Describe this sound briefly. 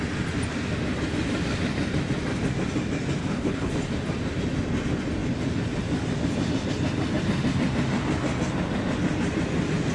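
Freight train cars (boxcars, tank cars and lumber flatcars) rolling past, a steady, even noise of steel wheels on the rails.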